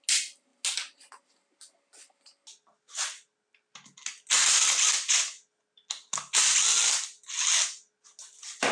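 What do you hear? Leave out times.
Scattered clicks, clinks and rattles of a Ryobi ESK-3500 chainsaw's metal and plastic parts being taken apart by hand on a sheet-metal tray.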